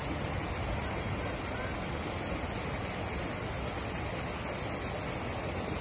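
Small waterfall pouring from a culvert into a pond, a steady rushing of falling water.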